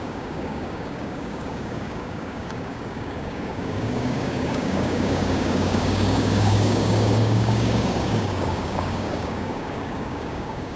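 Street traffic noise, with a vehicle passing close by: a low hum and rushing sound swell from about three and a half seconds in, peak past the middle, and fade near the end.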